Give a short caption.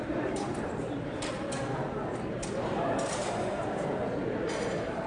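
Steady murmur of voices in a large hall.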